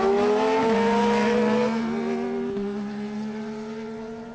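Two sport motorcycles, a Yamaha MT-09 three-cylinder and a Yamaha R6 four-cylinder, accelerating flat out down a quarter-mile drag strip. Engine pitch climbs and drops at each upshift, about three shifts in the first three seconds, then the engines fade as the bikes pull away.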